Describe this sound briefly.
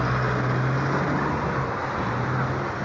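Road traffic: cars and other motor vehicles driving past, with a low engine hum throughout.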